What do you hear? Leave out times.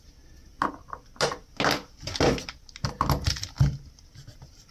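Cordless drill with a step drill bit boring a hole through a PVC pipe cap.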